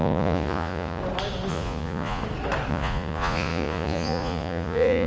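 Table tennis balls giving scattered sharp clicks as they bounce on hard surfaces, over voices murmuring in the hall. A loud shout trails off right at the start, and a short call comes about five seconds in.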